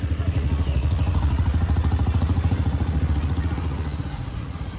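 A motor vehicle's engine running close by with a fast, low, even beat. It grows louder over the first second or two, then slowly fades.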